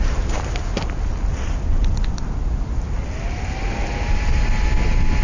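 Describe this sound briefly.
Footsteps walking on a hard path, a run of short steps over a steady low rumble of wind on the microphone.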